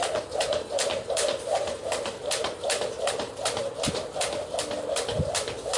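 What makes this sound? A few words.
skipping rope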